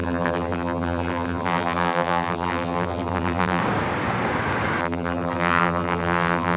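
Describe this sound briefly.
Steady freeway traffic noise.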